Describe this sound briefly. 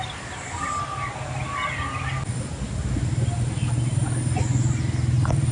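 Birds calling now and then, faint.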